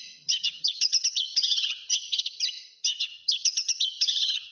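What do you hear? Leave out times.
Long-tailed shrike (cendet) singing without pause.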